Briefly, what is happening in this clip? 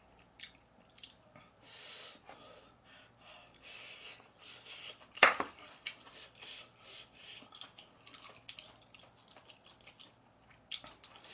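A metal spoon and chopsticks clinking and scraping against a metal pot and bowl during a meal, with small eating noises in between.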